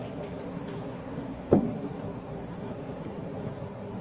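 Steady lecture-room hiss with a few faint ticks near the start and one short knock a little under two seconds in, from handling at the lectern and laptop.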